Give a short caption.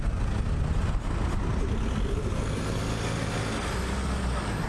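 Cars, several of them modified, driving slowly past close by, their engines and exhausts running over steady traffic noise.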